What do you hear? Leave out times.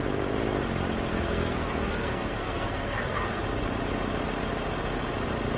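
Jeep Gladiator Rubicon engine working as it crawls up a steep dirt hill.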